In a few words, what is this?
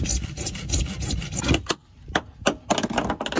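hand saw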